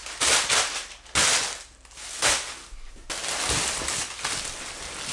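A few sharp knocks and thuds, then a plastic shopping bag rustling as it is handled.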